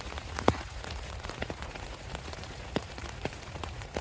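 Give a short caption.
Rain falling on the fabric of a Naturehike VIK1 tent, heard from inside.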